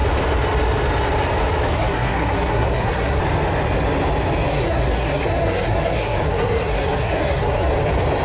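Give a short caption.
Canadian National manifest freight train rolling past: a steady, loud rumble of freight cars and wheels on the rails.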